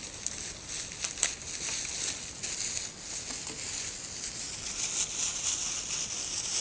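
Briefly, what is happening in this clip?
Plastic bubble wrap and a plastic bag crinkling and rustling as a package is unwrapped by hand, with a few sharp crackles early on.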